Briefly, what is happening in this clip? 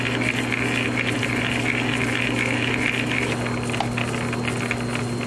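South Bend metal lathe running with a steady hum while a homemade fly-cutter turns an aluminum sphere.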